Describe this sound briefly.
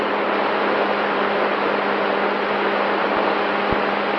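Onboard sound of a radio-controlled model Cessna 188's motor and propeller.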